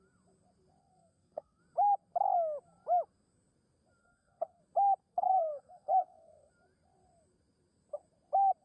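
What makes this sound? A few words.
dove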